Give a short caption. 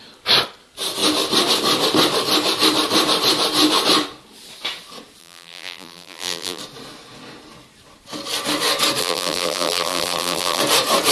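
Ryoba Japanese pull saw cross-cutting a pine bench leg by hand: a steady run of rapid rasping strokes.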